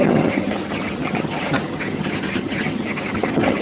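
Felt-tip marker writing on flip-chart paper: a faint run of short, irregular scratchy strokes.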